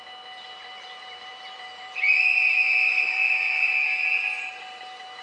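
Level-crossing warning bells ringing steadily. About two seconds in, a loud, high, single-pitched whistle blast joins them and lasts about two and a half seconds before fading out.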